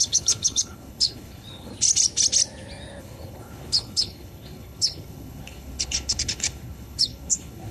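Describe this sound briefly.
Young sunbird (kolibri ninja) giving high, rapid chattering 'nyecret' calls in short bursts with gaps between them.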